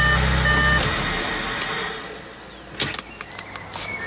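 Audi S5 engine idling, heard from the cabin, with a dashboard chime beeping in a repeating pattern over it. Both stop suddenly about a second in. A few faint clicks follow near the end.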